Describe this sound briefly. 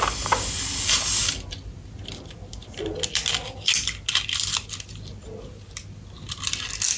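Slime being squeezed and worked by hand, with plastic crinkling.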